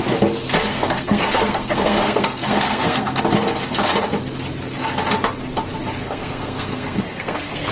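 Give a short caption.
Loose rock clattering and pouring off a tipped dump truck bed and splashing into water, over the steady hum of heavy diesel engines.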